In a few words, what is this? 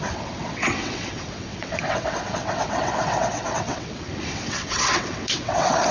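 pen on paper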